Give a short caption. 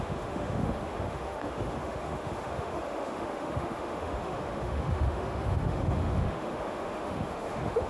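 Steady rush of a fast-flowing river running over riffles.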